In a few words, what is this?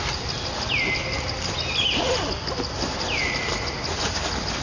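animal call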